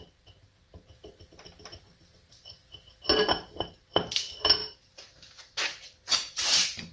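Metal clinking and scraping as an ATV's CVT clutch sheave is worked off its splined shaft by hand. Light ticks at first, then a run of louder clinks from about three and a half seconds in.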